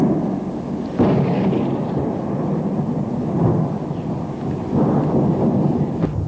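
Artillery shelling: continuous low rumbling broken by a series of heavy booms every second or two, with a sharper, brighter blast near the end.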